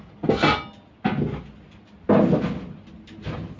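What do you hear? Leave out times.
A handful of irregular knocks and clatters.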